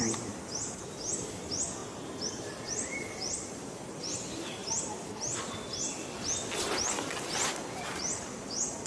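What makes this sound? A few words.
chirping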